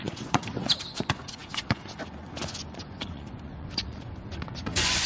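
Basketball being dribbled on an outdoor hard court: a run of sharp bounces with sneakers scuffing in between. Near the end comes a loud rush of noise.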